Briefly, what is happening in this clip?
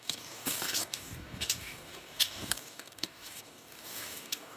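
Handling noise from a phone being carried and moved.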